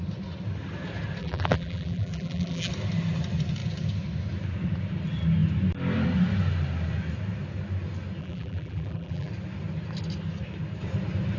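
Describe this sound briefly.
A steady low rumble.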